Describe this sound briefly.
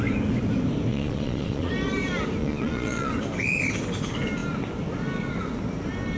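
Grey-headed flying foxes calling at their roost.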